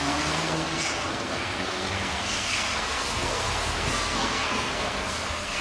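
A car engine running as it passes on the street, over a steady low rumble of traffic.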